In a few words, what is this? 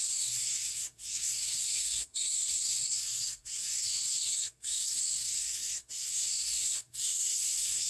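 spray paint can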